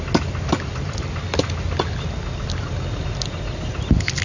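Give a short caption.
Handling live eels and bamboo skewers over a plastic basket.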